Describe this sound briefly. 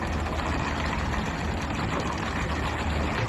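Fishing vessel's engine running with a steady low hum under an even hiss of water.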